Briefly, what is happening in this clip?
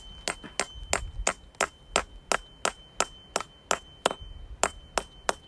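A piton hammer driving a small steel angle piton into a rock crack.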